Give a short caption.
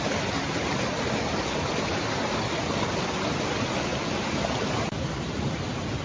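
Shallow rocky stream rushing over boulders and small falls: a steady rush of water.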